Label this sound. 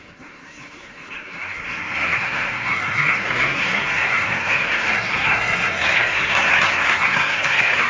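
audience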